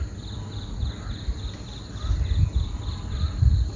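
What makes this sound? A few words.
insect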